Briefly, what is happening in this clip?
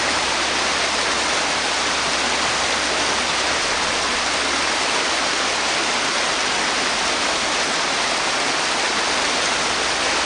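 A steady, even hiss of background noise, with no buzzing, calls or distinct events.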